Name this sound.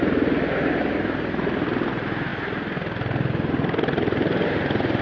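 tiltrotor aircraft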